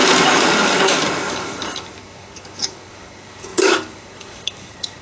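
Metal lathe spinning down after boring out a steel sleeve, its running noise fading away over about two seconds. A click about a second in, then a single sharp knock a little under four seconds in and a few light ticks.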